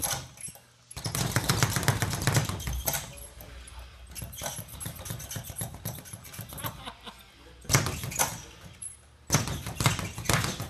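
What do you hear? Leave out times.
Speed bag being punched rapidly, rebounding off its wooden platform in a fast, rhythmic rattle of hits.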